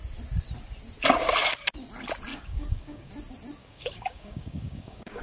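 Hooked grass carp splashing at the surface as it fights the line, with one short splash about a second in and smaller water sounds around it. A faint steady high tone runs behind.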